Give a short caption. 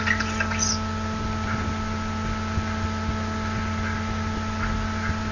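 Steady electrical hum made of several constant tones.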